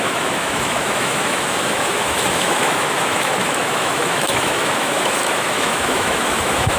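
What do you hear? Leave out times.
Shallow river water running over rocks, a steady rushing.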